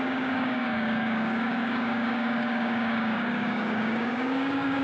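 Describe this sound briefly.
FPV quadcopter's electric motors and propellers whining. The pitch rises and falls with the throttle.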